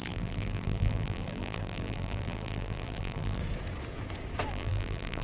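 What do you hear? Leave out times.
Camera being turned around on the handlebars.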